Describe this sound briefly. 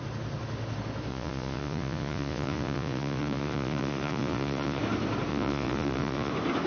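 Sound-fitted model locomotives running on track: the 'Fell' diesel's multi-engine sound runs steadily.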